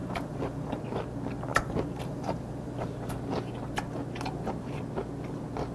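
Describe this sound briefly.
Close-miked mouth sounds of a person chewing blanched gaedureup greens and tomahawk steak: scattered wet chewing clicks.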